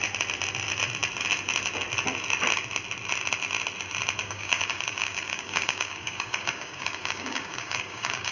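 Electric arc welding on a steel loader boom: the arc crackles and sizzles steadily, with a dense stream of fine pops, over a steady low hum.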